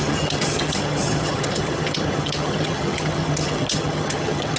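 Scattered small clicks and crinkles of a clear plastic bag and a thin stick as coloured resin is worked inside the bag; the sharpest click comes about three and a half seconds in.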